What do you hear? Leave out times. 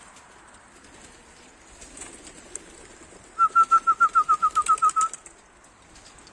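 Birds outdoors.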